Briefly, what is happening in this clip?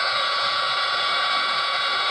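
Handheld electric heat gun running continuously, its fan blowing a steady rush of hot air with a few steady whining tones. It is heating poured paint and resin to spread the colour.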